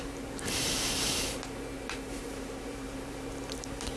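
A desk microphone's steady electrical hum and hiss, with a soft breath-like hiss near the start and a few short sharp clicks spread through the rest.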